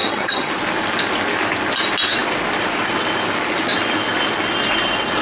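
A spoon clinks and scrapes against the dish a few times, loudest about one and a half seconds in, as prawns are tipped into a pan of jackfruit and prawn curry. Under it the curry simmers with a steady bubbling hiss.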